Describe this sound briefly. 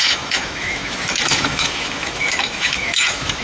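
Small steel hardware (bolt, washers and nut) clinking and rattling against a seat adapter plate and seat track as it is fitted, in a few scattered metallic clicks and jingles.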